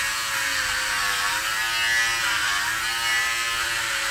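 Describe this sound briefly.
Electric hair clippers buzzing steadily as they shave a head close to the scalp, the pitch wavering slightly.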